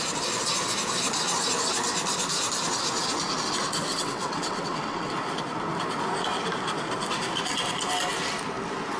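Sandpaper scraped back and forth in rapid short strokes against the side of a sneaker's upper: a dense, scratchy rasp that stops near the end. The sanding is distressing the shoe's finish around the swoosh to make it look worn.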